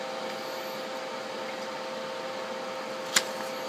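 Steady background hum with a faint held tone in it, and one sharp click about three and a half seconds in.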